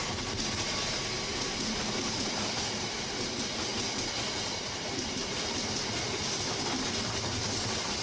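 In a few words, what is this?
train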